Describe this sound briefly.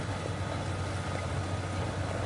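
Caterpillar 140B motor grader's diesel engine running steadily as it pushes gravel with its blade, growing louder as the machine comes close.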